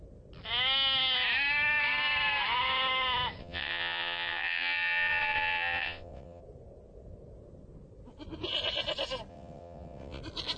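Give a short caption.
Long-tailed goral calling.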